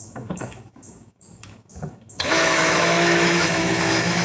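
A stick blender switches on about halfway through and runs steadily with a motor hum, blending oils and lye into cold-process soap batter toward a light trace. A few light knocks come before it starts.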